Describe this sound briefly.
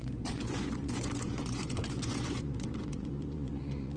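Plastic storage bags crinkling and rustling as they are handled in a freezer, with a few sharper knocks, over a steady low hum.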